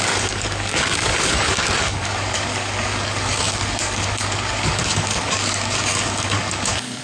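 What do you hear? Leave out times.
Kitchen handling sounds: water poured into a frying pan.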